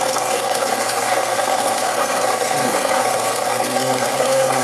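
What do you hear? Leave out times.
Aquarium filter or pump equipment running: a steady mechanical hum with water noise, unchanging throughout.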